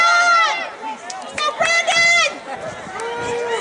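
Spectators yelling for runners in a sprint race: two long, high-pitched shouts in the first half, then a lower drawn-out call near the end.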